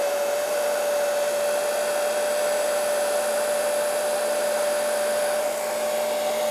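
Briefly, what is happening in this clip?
Heat gun running, a steady fan whine over a rush of blown air.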